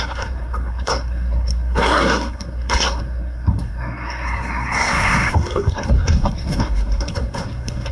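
Small toiletry items and packaging being handled and set down on a desk: light clicks, knocks and rustles, with a sharp click about a second in, a longer hiss about halfway through and a few dull thumps after it.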